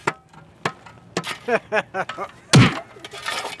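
A few sharp knocks and cracks, then one loud heavy thud about three seconds in, followed by a short rustling scrape. A voice is heard briefly between the knocks and the thud.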